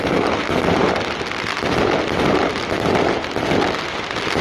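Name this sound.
fireworks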